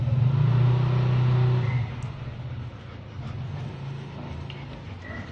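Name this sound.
vehicle engine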